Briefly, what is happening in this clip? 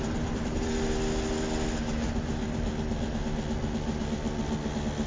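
Polini-tuned moped engine running under way.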